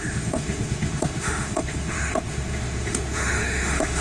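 A knife chopping fish on a wooden chopping block: six sharp knocks, roughly every two-thirds of a second. Bird calls come between the strikes.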